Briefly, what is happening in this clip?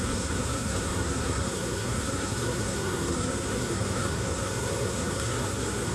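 A machine running steadily, shaking a plastic tub of sand: an even, unbroken motor hum with a low drone and a faint rattle of vibration.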